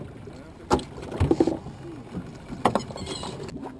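Small fishing boat at sea: water sloshing and slapping against the hull, with two sharp knocks, about a second in and just before three seconds.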